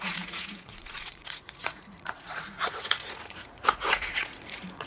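Packaging being handled: crinkling and crunching with scattered small clicks, and a sharper knock about four seconds in.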